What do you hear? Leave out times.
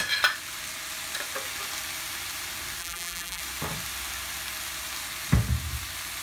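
Sliced mushrooms, peas and onions sizzling in ghee in a black wok, stirred with a metal spoon that scrapes and clacks against the pan.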